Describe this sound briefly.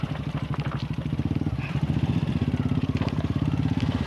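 Motorcycle engine running under way with a fast, even firing rhythm.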